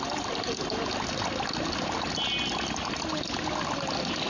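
Water trickling and pouring steadily, with a dense crackle. A brief high-pitched tone sounds about two and a half seconds in.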